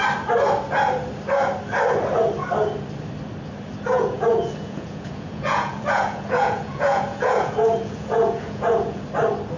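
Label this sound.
dog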